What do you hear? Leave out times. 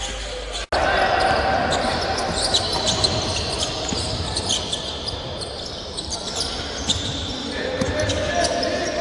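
Basketball game sound from inside an arena: the ball dribbling and bouncing on a hardwood court, with players' and spectators' voices echoing in the hall.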